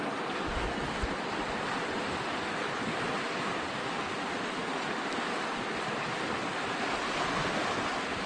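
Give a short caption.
Small river rapids rushing steadily, a constant even wash of water over rocks.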